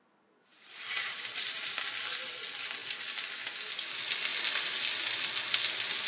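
Floured salmon fillets sizzling and crackling as they fry in hot fat in a frying pan. The sizzle starts suddenly about half a second in and cuts off sharply at the end.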